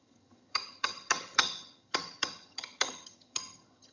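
Metal spoons clinking against ceramic plates and bowls while eating: about ten quick, ringing clinks over three seconds, starting about a second in.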